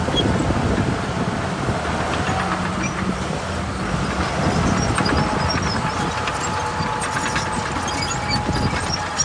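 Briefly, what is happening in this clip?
Heavy diesel construction machinery running steadily, with scattered light clinks.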